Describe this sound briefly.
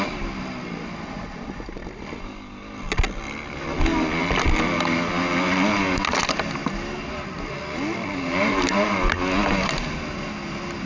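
Honda CRF250R's single-cylinder four-stroke engine, heard from on board, revving up and down again and again as the dirt bike is ridden hard around a motocross track. Several sharp knocks cut in along the way.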